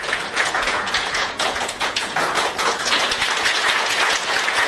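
Audience applauding, a dense steady clapping throughout.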